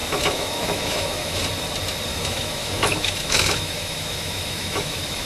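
Patrol car cabin noise while driving slowly: a steady low engine and road hum with a thin high steady whine and a few faint, irregular light clicks.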